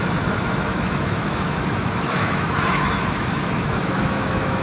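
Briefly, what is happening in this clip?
CNC milling machine cutting a bronze wear plate under flood coolant: a steady machine noise with a constant high whine running through it.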